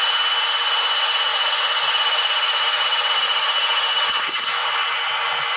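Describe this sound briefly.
Vacuum cleaner running steadily with a high whine as its nozzle works over the dust on a portable air conditioner's coils.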